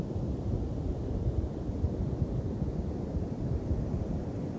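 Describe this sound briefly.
Ocean surf breaking and washing onto a sandy beach in a steady wash, with wind buffeting the microphone.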